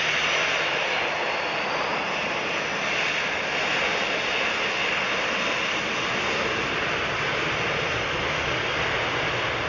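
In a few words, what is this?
jet engine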